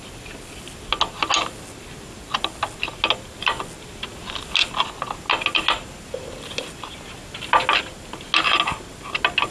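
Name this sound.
hand tools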